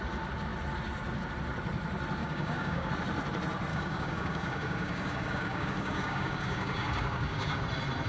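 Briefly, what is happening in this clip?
Boeing CH-47 Chinook tandem-rotor helicopter flying, with a steady, continuous rotor and engine noise that never lets up.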